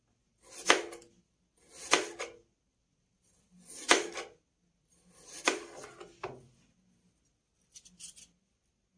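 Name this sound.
knife cutting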